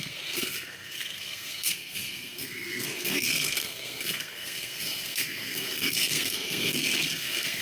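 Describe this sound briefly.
Irregular bursts of clattering and clinking, about a dozen spread out with a few sharp clicks among them: small die-cast toy cars and plastic track pieces knocking together.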